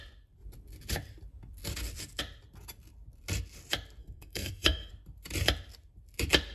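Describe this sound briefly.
Kitchen knife dicing an onion on a wooden cutting board.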